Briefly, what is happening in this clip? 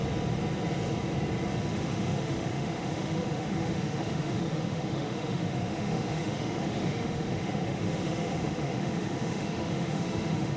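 Sikorsky Seahawk helicopter's twin turboshaft engines running on the ground, a steady turbine whine over a rumble.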